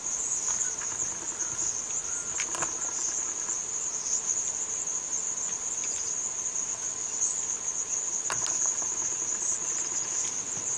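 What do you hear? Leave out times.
Crickets chirring in a steady, high, even tone, with a few short sharp clicks.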